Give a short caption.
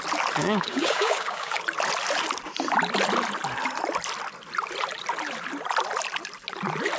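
Double-bladed kayak paddle dipping into calm river water stroke after stroke, with splashing and water trickling off the blades.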